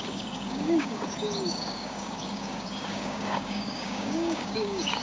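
Soft, low cooing calls from a bird, in two pairs of short rise-and-fall notes. Faint high chirps from small birds sit behind them.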